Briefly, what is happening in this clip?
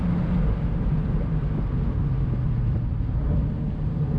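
The 2019 Fiat 124 Spider Abarth's 1.4-litre turbocharged inline-four running under way, heard from the open cockpit with wind and road noise.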